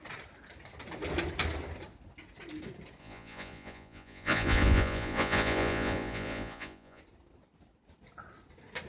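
Racing pigeons cooing in a small loft, with one loud, sudden clatter about halfway through.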